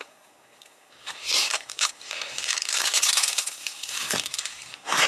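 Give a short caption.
Duct tape and a stack of copy paper being cut, peeled and pulled apart by hand.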